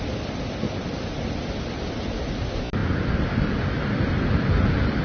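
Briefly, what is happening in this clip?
Steady rushing roar of a flood-swollen, mud-laden mountain river running through flood debris.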